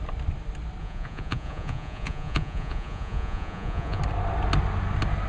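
Phillips screwdriver driving the mounting screws into a windshield wiper switch on a steering column: scattered small clicks and ticks of the screwdriver and screws against the plastic switch housing, over a low steady rumble.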